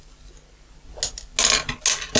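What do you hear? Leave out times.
A run of small clicks and knocks from handling craft supplies on a tabletop.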